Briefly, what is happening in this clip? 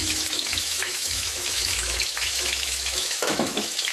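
Breaded shrimp tempura deep-frying in hot oil in a frying pan, with a steady dense sizzle and crackle.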